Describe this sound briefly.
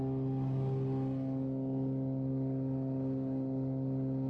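Cessna 402's twin piston engines and propellers droning steadily, heard from inside the cabin after take-off.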